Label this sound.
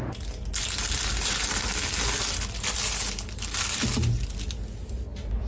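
plastic bag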